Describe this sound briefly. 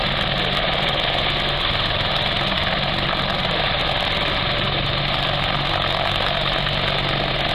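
Westland Apache AH1 attack helicopter, its rotors and twin turboshaft engines running steadily at high power as it lifts off and climbs away.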